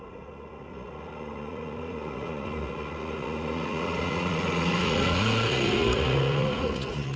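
Nissan Frontier pickup engine accelerating as the truck pulls away on a dirt trail. It grows louder and rises in pitch to a peak about five and a half to six and a half seconds in, then drops back near the end.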